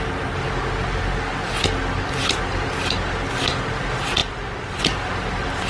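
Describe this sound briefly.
Magic: The Gathering cards flicked through one at a time from a booster-pack stack.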